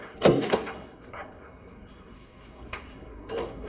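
Steel fold-down table on a Jeep tailgate being handled and latched: a quick pair of loud metallic clacks in the first second, then a lighter click and a knock towards the end.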